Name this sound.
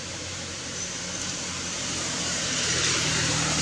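traffic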